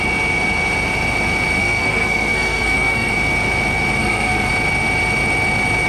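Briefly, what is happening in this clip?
Aircraft engine drone heard from on board: a loud, steady noise with a constant high whine that does not change.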